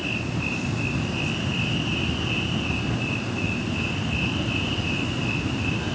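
Crickets trilling steadily at one high pitch, with a low rumbling noise underneath.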